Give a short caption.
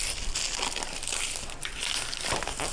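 Plastic packaging crinkling and tearing as it is opened by hand, with many sharp clicks and knocks throughout.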